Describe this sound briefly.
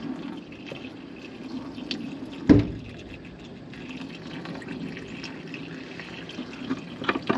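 Fuel draining from a backhoe's fuel tank in a steady pouring stream. A few sharp knocks sound over it.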